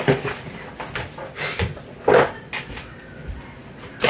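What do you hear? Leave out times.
Plastic shipping bags and packaging rustling and crinkling.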